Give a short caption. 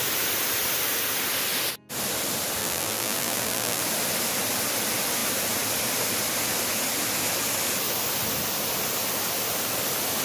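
Waterfall cascading over rocks: a steady, loud rush of falling water.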